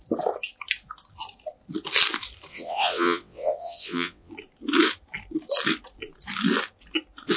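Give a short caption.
Crispy fried chicken bitten and chewed close to the microphone.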